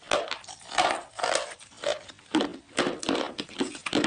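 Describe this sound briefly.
Close-up crunching and chewing of pieces of baked clay pot.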